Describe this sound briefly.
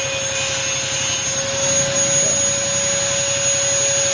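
A machine running steadily: a constant droning whine held at one pitch, with a hiss over it.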